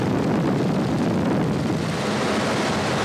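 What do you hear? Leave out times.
Cabin noise of a Cessna 150 in cruise: the four-cylinder Continental O-200 engine and propeller droning steadily, with air rushing past the airframe.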